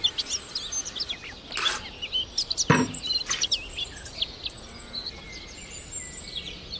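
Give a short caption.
Small birds chirping throughout.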